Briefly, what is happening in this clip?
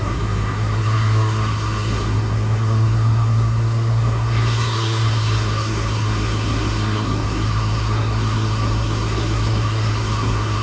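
Bench grinder with a wire wheel running, cleaning carbon off an engine valve. The motor's steady hum runs under a rasping hiss that comes and goes as the wire wheel works the metal.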